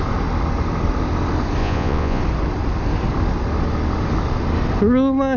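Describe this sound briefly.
Wind rush and road noise on a helmet-mounted mic while riding a motorcycle, with the engine's low drone beneath.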